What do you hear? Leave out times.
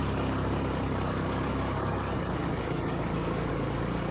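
Quad bike (ATV) engine running while being ridden, its pitch rising and falling slightly with the throttle.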